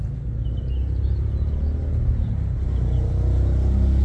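Low, steady engine hum of a nearby motor vehicle, growing gradually louder.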